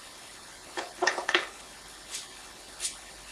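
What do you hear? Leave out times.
Light clinks and taps of painting tools against dishware, in two short clusters.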